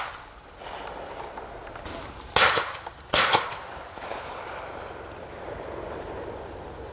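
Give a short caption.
Four shotgun shots.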